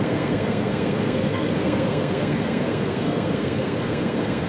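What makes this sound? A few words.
background noise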